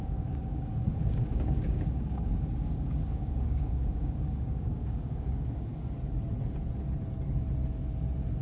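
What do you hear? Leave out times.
Car driving slowly: steady low engine and tyre rumble, the engine's hum drifting slightly in pitch as the speed changes, with a few faint ticks.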